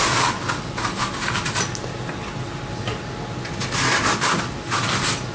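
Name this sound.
vegetable peeler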